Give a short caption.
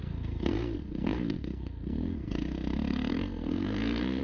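Kawasaki KX450F motocross bike's single-cylinder four-stroke engine revving hard, its pitch climbing and dropping again and again as the rider accelerates, shifts and backs off around the dirt track.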